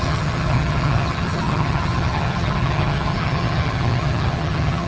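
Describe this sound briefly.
Steady outdoor background noise: a low rumble with a hiss above it, and no distinct event standing out.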